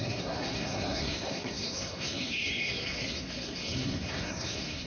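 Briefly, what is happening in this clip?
Outdoor ambience.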